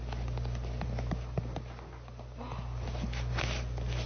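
Irregular light taps of fingers typing on a phone's touchscreen, over a steady low hum.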